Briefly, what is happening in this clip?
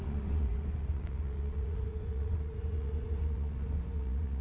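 Cabin sound of an Alexander ALX400-bodied Dennis Trident double-decker bus on the move: heavy engine and drivetrain rumble.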